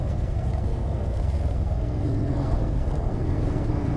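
Royal Enfield Interceptor 650's parallel-twin engine running on the move, heard through a helmet camera. A steady engine note comes in about halfway.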